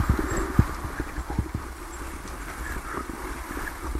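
Bicycle and its mounted camera rattling and knocking over a rough path, irregular knocks bunched in the first second, over steady tyre and wind noise.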